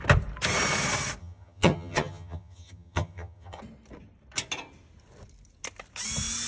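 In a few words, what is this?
cordless drill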